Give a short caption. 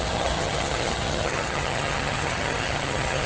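John Deere tractor's diesel engine running steadily under load, driving a groundnut thresher while peanut plants are fed through it, with the thresher's drum and fan whirring. The machinery noise holds even throughout.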